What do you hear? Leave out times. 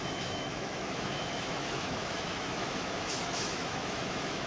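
Automatic facial tissue log saw machine running, a loud, steady, even mechanical noise, with a few brief sharp high sounds breaking through now and then.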